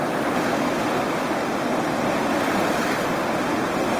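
Fast, turbulent river water rushing and churning in a steady, even wash.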